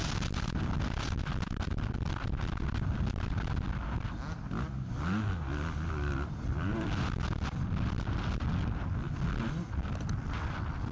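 Two-stroke Suzuki RM250 motocross bike engine running hard at race pace, heard from an onboard camera with heavy wind buffeting and gritty crackle on the microphone, and other motocross bikes close by. The engine pitch wavers up and down around the middle as the bike slows through a turn and accelerates out.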